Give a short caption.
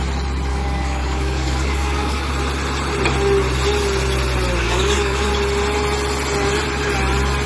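Hydraulic excavator's diesel engine running steadily.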